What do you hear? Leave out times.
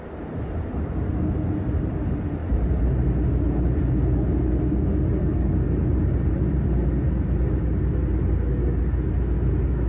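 Electric commuter train running, heard from just behind the driver's cab: a steady rumble of wheels on rail.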